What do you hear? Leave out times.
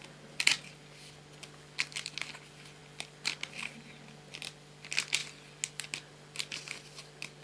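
Handfuls of stiff vinyl stickers being shuffled and spread out of a clear plastic bag, making scattered short crinkling and rustling sounds. A steady low hum from a freezer runs underneath.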